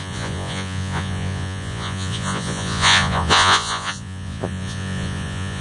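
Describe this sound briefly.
Glossy catalogue pages being handled and turned.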